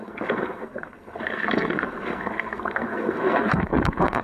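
Seawater sloshing and splashing around a surfboard as the surfer paddles, heard through an action camera's waterproof housing. Several sharp, loud splashes hit about three and a half seconds in.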